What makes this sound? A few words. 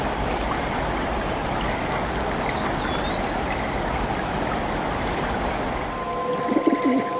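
pigeon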